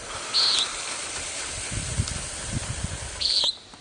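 Common nighthawk in flight giving two short, buzzy, nasal peent calls, one about half a second in and one near the end. Low, uneven rumbling runs under the second half.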